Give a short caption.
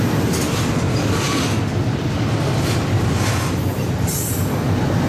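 Double-stack container cars clattering past on the rails.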